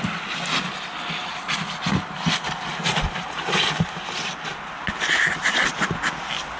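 Footsteps walking through thin snow and low forest undergrowth, a run of uneven steps.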